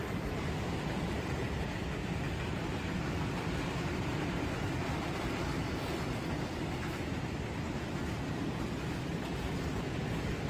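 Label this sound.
freight train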